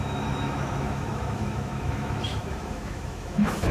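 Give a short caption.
Stopped Kintetsu 1000 series commuter car humming steadily.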